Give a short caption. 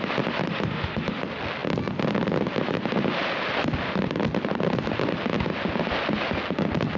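Large fireworks display: a dense, continuous barrage of bangs and crackling bursts.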